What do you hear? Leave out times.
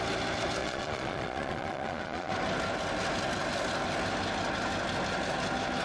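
Diesel engine of a four-axle diesel-electric road-switcher locomotive running steadily with a low, pulsing throb as it works slowly through a rail yard.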